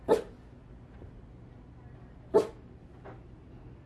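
Rat terrier barking: two sharp single barks about two seconds apart, with a much softer third bark shortly after the second.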